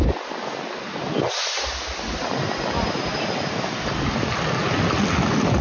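City street traffic: cars driving past with a steady noise of engines and tyres on the road. Wind buffets the microphone with a low rumble in the first moment and again near the end.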